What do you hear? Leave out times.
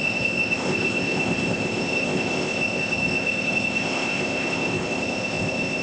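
Aircraft jet engine running steadily: an even rumble with a constant high whine over it.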